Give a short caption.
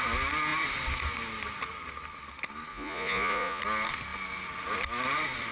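KTM dirt bike engine being ridden hard, heard from the rider's helmet camera.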